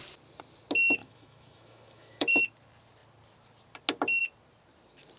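The solar inverter's built-in buzzer gives four short, high beeps about a second and a half apart, each just after a faint click, as buttons on its control panel are pressed to change its settings. A faint low hum runs underneath.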